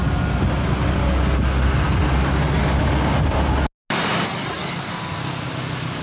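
Low, steady rumble of a distant jet airliner's engines as it climbs away after takeoff. The sound breaks off about four seconds in and carries on quieter, with the distant hum of a jet airliner on the runway.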